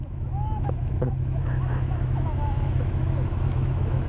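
Motorcycle engines idling steadily side by side, including the Yamaha R1's inline-four, as a low even rumble, with rain and wind noise over it.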